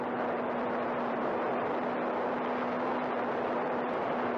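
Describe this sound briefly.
Onboard sound of a radio-controlled model airplane in flight: the motor and propeller give a steady hum under loud wind rushing over the microphone.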